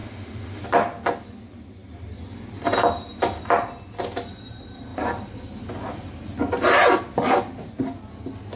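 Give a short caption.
Kitchen knife cutting small red onions on a plastic cutting board: irregular taps and scrapes of the blade against the board, with quicker runs of chopping strokes in places.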